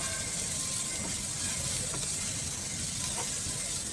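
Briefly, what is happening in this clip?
Mushrooms, onions and green chillies sizzling steadily in hot oil in a frying pan while being stirred with a spatula, with a few light taps of the spatula against the pan.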